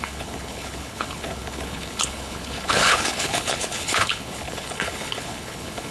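Close-up eating sounds: chewing with scattered soft mouth clicks, and a paper napkin crinkling as fingers are wiped, a short rustle about two and a half seconds in and another a second later.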